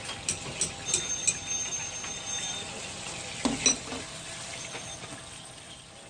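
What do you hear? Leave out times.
Marinated chicken pieces sizzling in hot oil on a large flat steel frying pan.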